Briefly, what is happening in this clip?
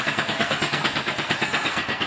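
Vertical band sawmill running steadily, its blade cutting lengthwise through a timber slab, with the machine's drive motor humming underneath.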